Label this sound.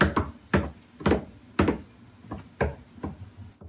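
kitchen cabinet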